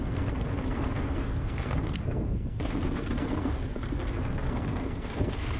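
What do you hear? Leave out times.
Riding noise from a mountain bike descending a rough trail: wind buffeting the camera microphone over the rumble of tyres on dirt, rock and dry leaves, with a steady low hum underneath.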